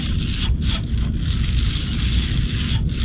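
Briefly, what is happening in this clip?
Fishing reel being cranked, its gears giving a steady zipper-like whirr, over a low wind rumble on the microphone.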